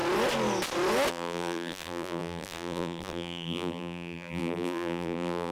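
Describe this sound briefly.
Car engine revved hard and repeatedly in quick throttle blips.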